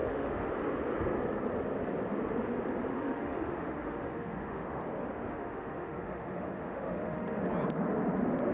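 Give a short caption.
Finnair Embraer ERJ-170 jet's twin General Electric CF34-8E turbofans at take-off power through the take-off roll and climb-out.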